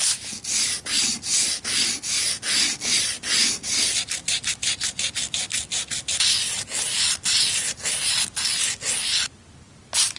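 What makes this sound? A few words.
scrubbing brush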